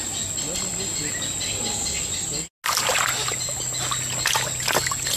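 Swamp ambience with a steady high-pitched insect drone. The sound drops out for an instant about halfway through, and after that a few sharp knocks stand out.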